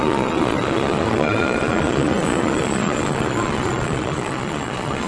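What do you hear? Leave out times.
C2-class low-floor tram (Alstom Citadis) running past close by on street track, a steady noise of steel wheels on rail and running gear.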